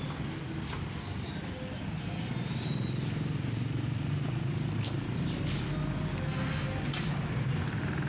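Small piston air compressor running with a steady drone, getting a little louder about two and a half seconds in, with a few light knocks over it.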